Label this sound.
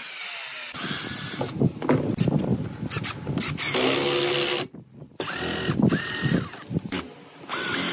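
power drill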